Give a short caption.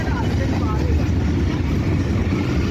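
Passenger train carriage heard through an open window: a loud, steady rumble of the train running, with passengers' voices over it at times.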